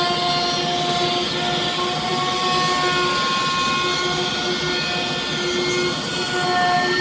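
Table-mounted router running at full speed with a steady high whine, its bearing-guided bit trimming a curved wooden coat-hook blank fed by hand. The pitch wavers slightly as the bit takes the cut.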